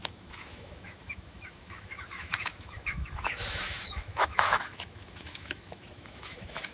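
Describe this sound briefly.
Duct tape and paper towel crinkling and rustling as a taped face mask is folded and handled on a wooden table.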